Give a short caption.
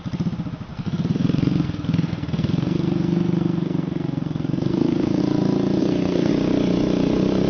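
Predator 212 single-cylinder engine on a homemade mini chopper motorcycle running loud up close.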